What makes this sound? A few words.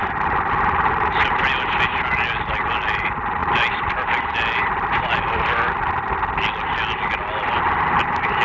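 radio static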